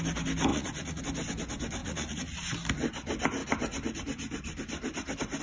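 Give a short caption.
Wax crayon rubbing on paper in rapid back-and-forth strokes as a large area is coloured in.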